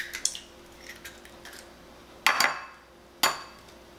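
Eggs being cracked into a bowl: sharp knocks of eggshell on the bowl's rim, two small quick ones near the start and two louder ones about two and a half and three and a half seconds in.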